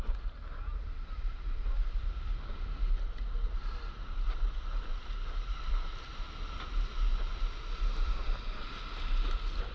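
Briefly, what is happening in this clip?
Wind buffeting an action camera's microphone over the wash of sea water and small waves around a paddleboard.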